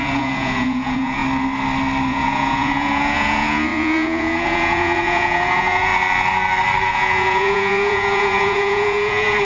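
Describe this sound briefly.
Yamaha FZ6's 600 cc inline-four engine running hard at track speed, heard from a camera on the fuel tank over a steady rush of wind. The engine pitch climbs and falls as the bike speeds up and slows.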